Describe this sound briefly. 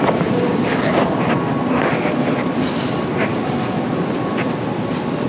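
Metro train noise fading away down the tunnel after it leaves the station, under a faint steady hum and a few light clicks.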